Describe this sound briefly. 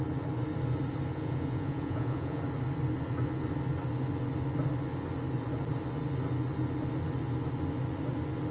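Gas-fired Weil-McLain hot water boiler running on its burner, a steady even rumble and hum.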